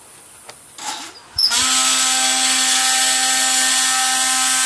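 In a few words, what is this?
stepper motor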